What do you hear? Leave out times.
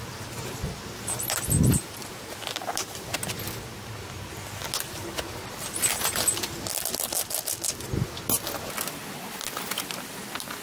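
Flint arrowhead being worked by hand on a leather pad: quick runs of scratchy strokes as the edge is rubbed with an abrading stone, and single sharp clicks as small flakes pop off under a pressure flaker.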